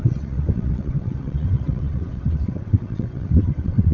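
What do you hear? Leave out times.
Steady low rumble of a car's engine and tyres heard from inside the cabin while driving slowly along a village road.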